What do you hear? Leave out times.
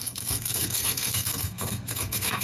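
Dried avocado seed being grated on a red plastic hand grater: quick, repeated scraping strokes.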